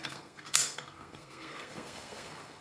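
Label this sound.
pliers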